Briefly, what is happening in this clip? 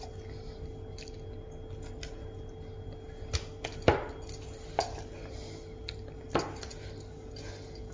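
A wooden spatula knocking and scraping against a stainless steel pan and plate while thick chocolate fudge mixture is stirred, scraped out and spread.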